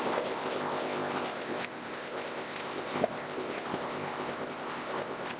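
A fast mountain stream rushing and splashing over rocks, heard close up as a loud, steady roar of white water.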